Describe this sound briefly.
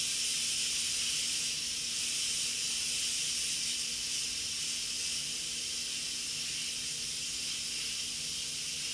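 Instant Pot electric pressure cooker venting steam through its pressure release valve during a quick release.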